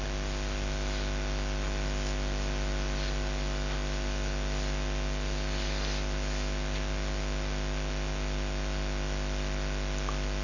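Steady electrical mains hum with a faint hiss, a low buzz with its overtones picked up on the recording line, unchanging throughout.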